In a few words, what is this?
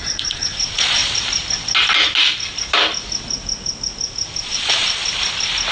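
cricket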